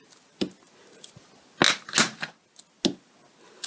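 Small wood-mounted rubber stamp knocked down onto cardstock on a craft mat: a few separate sharp taps, the loudest two close together about one and a half seconds in.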